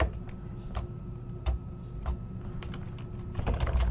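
Typing on a computer keyboard: a few scattered keystrokes while a typo is deleted and corrected, then a quicker run of typing near the end.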